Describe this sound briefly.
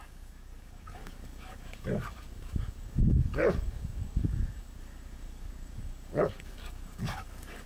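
Pharaoh Hound barking in play, about five short sharp barks spread out.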